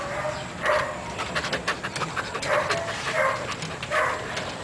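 A caged dog giving several short whining yelps, with clicks and knocks from its claws scrabbling on the bamboo slats of the cage.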